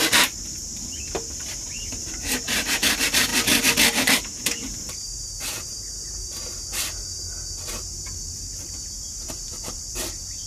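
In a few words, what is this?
bamboo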